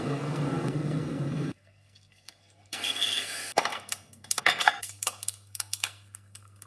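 A burst of steady rushing noise lasting about a second and a half, then a run of sharp clinks and scrapes of cutlery against crockery.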